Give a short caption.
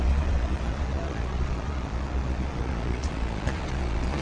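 Steady outdoor background noise: a low rumble with a light hiss, with no single distinct source standing out.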